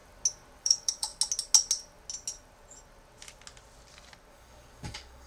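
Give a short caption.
Metal tweezers clinking and rattling against a glass jar as they are swished about to clean off paint.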